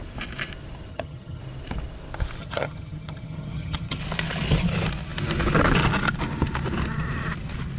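Close handling noise of a hand-held camera pushed among leaves and stems: scattered clicks and rustling, with a louder rustle about six seconds in, over a low steady hum.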